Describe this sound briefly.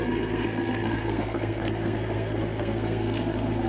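SDLG crawler excavator's diesel engine running steadily, with a few sharp knocks.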